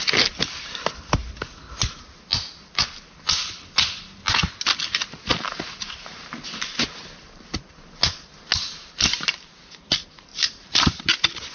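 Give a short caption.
Hatchet splitting a thin stick of wood into narrow strips on a wooden chopping block.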